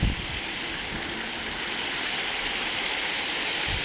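Steady rush of fountain water splashing, with wind gusting on the microphone at the start.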